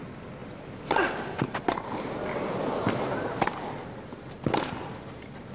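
Tennis ball struck by rackets in a grass-court rally: a string of sharp pops from racket hits and ball bounces, roughly a second apart, over a low crowd murmur that swells slightly mid-rally.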